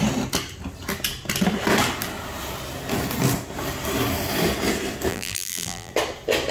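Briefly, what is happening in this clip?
Hands opening and handling a cardboard box: irregular cardboard rustling and scraping with scattered sharp knocks and taps.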